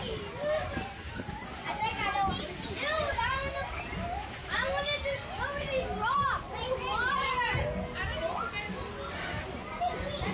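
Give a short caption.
Children's voices: several kids chattering and calling out at once, high and overlapping, with no clear words.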